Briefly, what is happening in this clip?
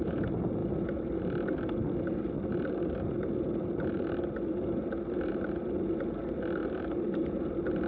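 Bicycle climbing slowly, recorded from the bike: steady wind and road noise on the microphone.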